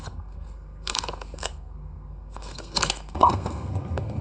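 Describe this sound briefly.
A plastic candy wrapper crinkling and a foil gummy pouch being torn open, in several rustling bursts.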